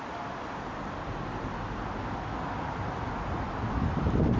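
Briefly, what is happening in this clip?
Steady road traffic noise.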